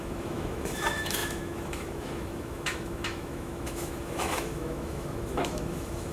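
Metal fan-linkage parts being lifted from foam packing in a cardboard box and set down on a tabletop: scattered light knocks and handling sounds, with a brief squeak about half a second in. A steady low hum runs underneath.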